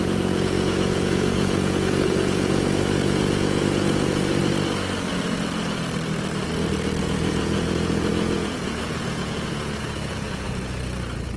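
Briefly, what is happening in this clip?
Honda Monkey mini bike's small four-stroke single-cylinder engine running as the bike is ridden.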